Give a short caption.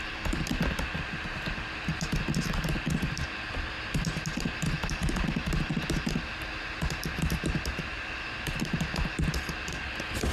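Typing on a computer keyboard: clusters of key clicks coming and going.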